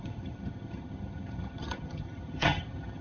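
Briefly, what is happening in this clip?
Hands working the wire bead of a Michelin mountain bike tyre onto a Nukeproof Horizon V2 rim: faint rubber rubbing and small scattered clicks.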